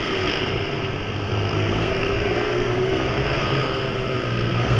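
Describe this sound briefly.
Mini supermoto pit bike's small single-cylinder engine, heard from the rider's helmet camera, its revs rising and falling continuously as it is ridden hard through a run of corners.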